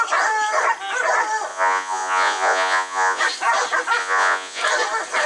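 Hunting hounds barking and baying without a break in rapid, overlapping barks, holding a wild hog at bay.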